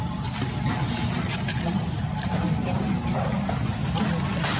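Outdoor ambience: a steady high insect drone with repeated short rising chirps, over a constant low rumble. A short noisy burst about four and a half seconds in is the loudest moment.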